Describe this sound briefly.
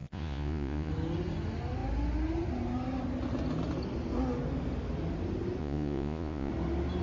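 Supercar engines revving and accelerating. Several engine notes overlap, rising and falling.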